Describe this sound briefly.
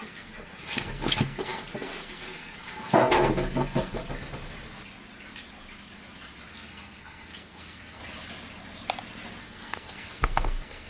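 Wet squelching and rustling of hands rubbing chopped turmeric and spices into raw fish pieces in a metal pot, over a steady hiss, with a few louder handling noises.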